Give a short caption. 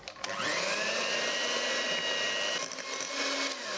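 Electric hand mixer with wire beaters mixing flour into cake batter in a glass bowl.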